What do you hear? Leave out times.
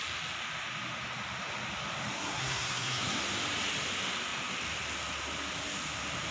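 Traffic passing close by on a rain-soaked toll road: a steady hiss of tyres on the wet asphalt, with truck and bus engines running under it.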